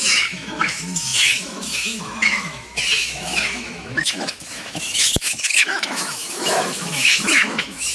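Macaque screaming in distress: quick, repeated high-pitched cries, broken by a short pause about halfway through before the cries resume.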